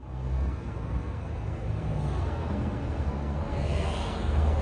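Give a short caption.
An engine running under a steady rushing hiss, in about five short clips cut together with abrupt breaks between them.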